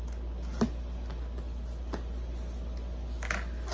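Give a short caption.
Handling of a cardboard gift box, a card and wrapping paper: a few scattered rustles and clicks.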